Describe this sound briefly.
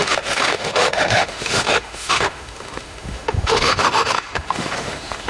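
A hand saw cutting through a bamboo culm in quick back-and-forth strokes.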